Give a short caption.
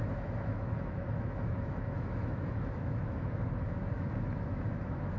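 Mercedes-Benz W124 driving at a steady cruise, heard from inside the cabin: an even engine hum under tyre and road noise.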